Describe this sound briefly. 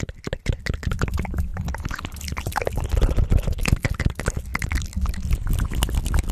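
Fast, wet mouth sounds right against a microphone: a dense run of clicks and smacks, with low thumps and rustles from hands moving quickly around the mic.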